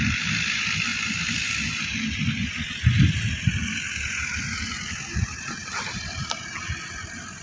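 Massey Ferguson diesel tractors running under load as they drag levellers across a field, heard from a distance and growing fainter, with wind buffeting the microphone. A few sharp knocks come near the end.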